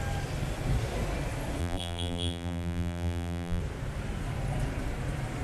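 Street traffic on wet pavement: car and truck engines running and tyres rolling past close by, a steady low rumble. Three short high chirps sound about one and a half seconds in.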